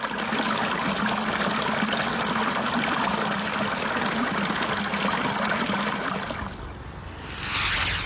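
A shallow stream trickling and splashing over rocks, as a steady run of water noise. It cuts off suddenly near the end, giving way to a low outdoor rumble and a brief falling sweep of sound.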